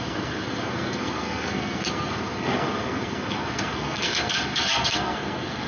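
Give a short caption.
Steady low rumble of a car's engine and road noise heard from inside the car.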